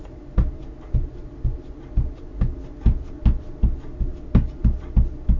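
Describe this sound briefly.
A Distress Oxide ink pad dabbed again and again onto a gel press printing plate, inking it.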